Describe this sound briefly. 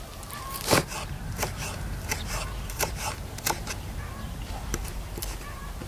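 Kitchen knife chopping fresh herbs on a wooden cutting board.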